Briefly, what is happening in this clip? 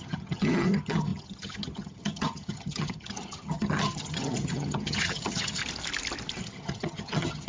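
Irregular knocks and thumps from a plastic livewell tub on an aluminium rowboat, with some water splashing, as a freshly caught black bass is held in the tub and its lid is shut.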